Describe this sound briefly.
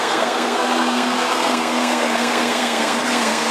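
Diesel Dodge Ram pickup's engine running at full throttle under heavy load as it drags a pulling sled.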